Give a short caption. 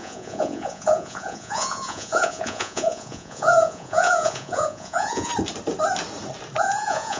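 Young black German Shepherd puppies, about 20 days old, whimpering and squeaking over and over in short high calls that rise and fall in pitch.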